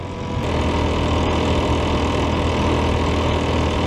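Motorcycle engine running at a steady cruising speed, with wind and road noise around it. The sound shifts abruptly a little over half a second in, then holds steady.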